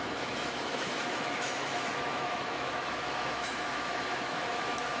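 Metra commuter train of diesel-electric power and bilevel coaches running past and away, a steady mix of rail and engine noise with two thin steady whining tones over it.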